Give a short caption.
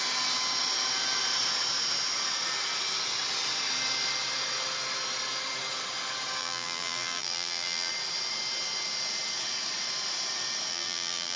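The 10 hp electric chainsaw of a Snik chainsaw mill ripping a pine log lengthwise, fed along the log automatically.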